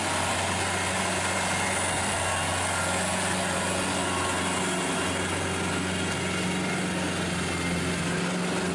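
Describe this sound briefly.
2009 Kubota L4740 compact tractor's four-cylinder diesel engine idling steadily.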